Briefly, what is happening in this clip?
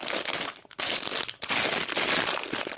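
Plastic Lego parts bags crinkling as they are handled and turned over, in stretches broken by short pauses.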